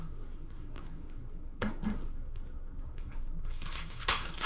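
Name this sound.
card pack wrapper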